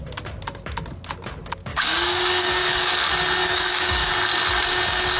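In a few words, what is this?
circular saw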